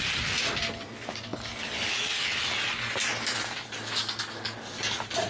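A long steel rebar bar being handled and laid along the yellow plastic braces of ICF foam forms: two stretches of scraping, then a few light clicks and taps.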